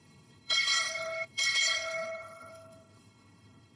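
A bell rung twice, about a second apart. Each strike is sudden, and the second cuts off the first and then rings away over a second or so.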